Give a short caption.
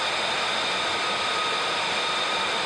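F-35's Pratt & Whitney F135 jet engine running at ground idle.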